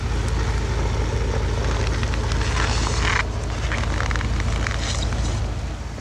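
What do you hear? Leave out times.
A Bentley Continental Supersports' twin-turbo W12 engine idling as a steady low pulsing note, with voices in the background.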